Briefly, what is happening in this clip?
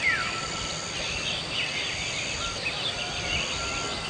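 Rural outdoor ambience.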